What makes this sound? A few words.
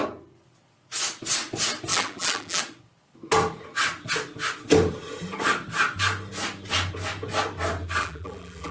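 enlarger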